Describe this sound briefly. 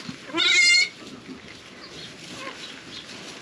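Newborn goat kid bleating.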